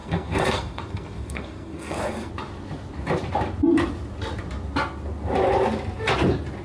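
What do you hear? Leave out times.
Plastic and sheet-metal parts of an HP LaserJet laser printer knocking and clicking as it is taken apart with a screwdriver.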